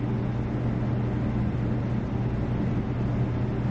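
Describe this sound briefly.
A steady hum with a strong hiss, even and unchanging throughout.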